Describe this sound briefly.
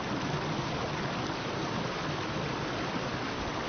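A rocky creek rushing and splashing over boulders in a small cascade.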